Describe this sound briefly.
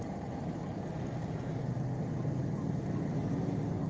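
Steady low outdoor background rumble with no distinct events, slowly growing a little louder.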